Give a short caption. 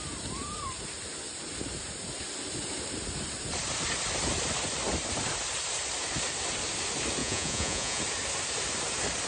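Running water.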